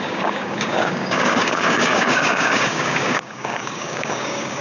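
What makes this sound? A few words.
bike tyres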